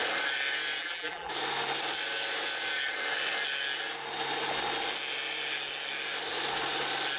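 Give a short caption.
Angle grinder with a 1/8-inch grinding wheel grinding the bevel edges of a steel plate: the wheel rasps against the metal over a steady motor hum. This is the clean-up of the groove left by cutting out a root with incomplete penetration, before it is rewelded.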